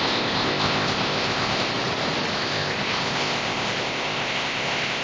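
Heavy rain pouring onto a wet concrete yard, a steady even hiss with no breaks.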